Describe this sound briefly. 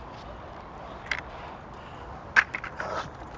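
A piece of corrugated steel on a recovery magnet clanking in a few sharp knocks.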